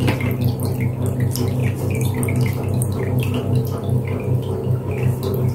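Water dripping and trickling from a thin tube into a cup in a small water-harvesting model, with scattered irregular drops over a steady low hum.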